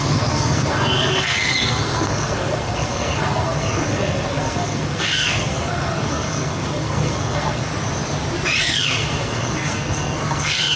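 Wild parrots calling from a tree: about five short falling calls a few seconds apart, over a steady low background hum.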